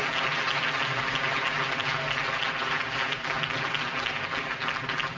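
Studio audience applauding steadily, with the band starting to play just before the end.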